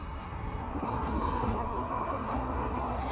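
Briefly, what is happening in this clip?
A car passing on the road.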